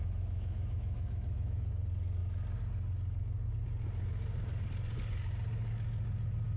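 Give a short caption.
Diesel freight train passing.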